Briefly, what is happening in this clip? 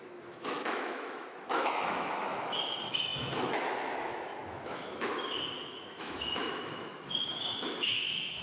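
Squash rally.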